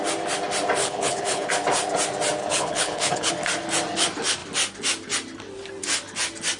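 Quick, even scrubbing strokes by hand on the side panel of a cooker, about four a second, pausing about four seconds in and starting again near the end.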